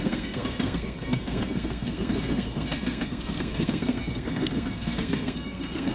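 Passenger railcars rolling past on the rails: a steady rumble of wheels with frequent clicks and clacks as the tail end of the train goes by.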